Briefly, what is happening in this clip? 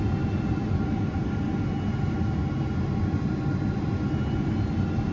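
Steady cabin noise inside a Boeing 767-400ER on approach: a low rumble of airflow and the General Electric CF6-80C2 turbofans, with a couple of steady tones over it.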